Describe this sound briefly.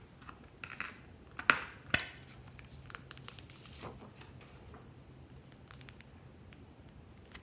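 Small scissors' tips scratching and breaking up pressed eyeshadow in a makeup palette: faint, scattered scrapes, crunches and clicks.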